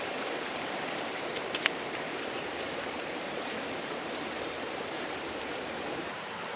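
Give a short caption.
Steady rush of a fast mountain river running over rock.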